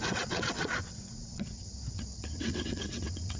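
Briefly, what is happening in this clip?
Hand saw cutting through a piece of timber, in several runs of rapid back-and-forth strokes separated by short pauses.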